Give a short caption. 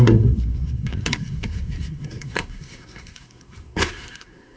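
Irregular knocks, clunks and rattles of metal furnace parts being handled as a gas furnace's black blower housing is worked loose and lifted out of the cabinet.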